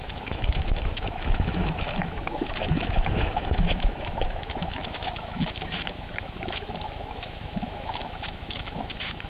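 Underwater ambience: a steady crackle of scattered sharp clicks, typical of snapping shrimp on a reef, with low thumps from water moving against the camera in the first half.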